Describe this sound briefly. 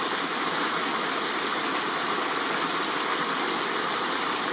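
Spring-fed water flowing down a hillside stream over small cascades, a steady rushing and splashing.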